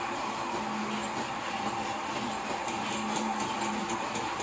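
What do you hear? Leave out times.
An Original Heidelberg offset-letterset printing press running steadily. Its mechanism makes an even, continuous machine noise with a faint steady whine.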